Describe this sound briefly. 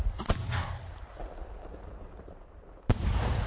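Firework aerial bombs going off in a series.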